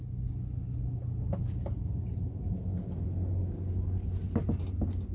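A steady low rumble, with a few light knocks and clicks of hands working in a plastic rodent bin full of wood shavings; the sharpest knock comes about three-quarters of the way through.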